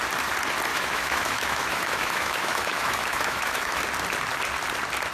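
Large audience applauding, many hands clapping together at a steady level.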